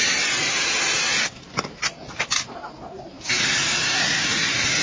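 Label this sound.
spray can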